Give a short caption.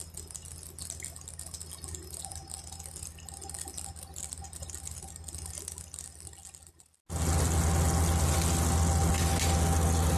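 Mustard fish curry gravy bubbling as it simmers in a pan.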